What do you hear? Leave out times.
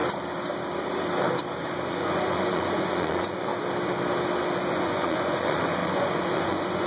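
Caterpillar 345B hydraulic excavator's diesel engine running steadily, with a few faint knocks through it.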